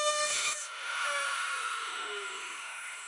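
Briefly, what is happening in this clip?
A home-made CNC machine's spindle whines steadily as a small cutter mills and engraves an aluminium plate.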